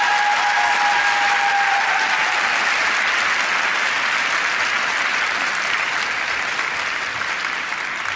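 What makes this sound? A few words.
crowd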